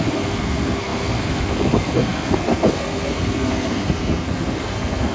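Steady vehicle engine rumble with a faint steady hum, and a few short faint knocks about one and a half to two and a half seconds in.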